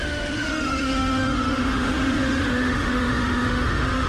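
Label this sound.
drone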